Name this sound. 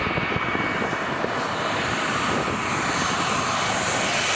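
jet airliner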